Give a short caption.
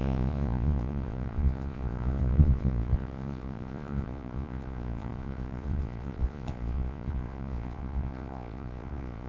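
Wind buffeting the microphone of a moving bicycle, a fluctuating low rumble with occasional bumps.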